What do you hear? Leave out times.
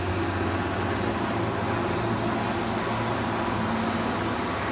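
Diesel buses running past in town traffic, with a steady low engine hum.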